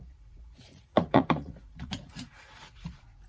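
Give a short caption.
Flat screwdriver prying a spring-loaded fuel injector retainer clip off a metal fuel rail under a rag: scattered small clicks and knocks.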